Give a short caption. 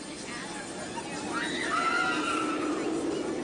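Tempesto steel roller coaster train running along its track with a steady rumble that swells, fades slightly and swells again as it passes.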